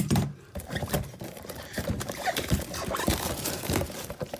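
Plastic shrink wrap being torn and peeled off a cardboard trading-card box, giving a continuous run of crinkles and crackles.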